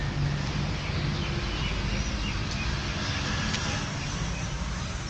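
Outdoor ambience: a steady low hum with faint, short high chirps scattered through it and a couple of soft clicks in the middle.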